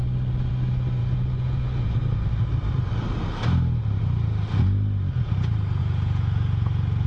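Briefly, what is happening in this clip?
Can-Am Spyder three-wheeled motorcycle's engine running at low riding speed, heard from the rider's seat.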